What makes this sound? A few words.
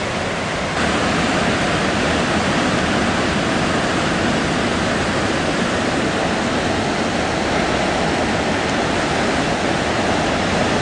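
ocean waves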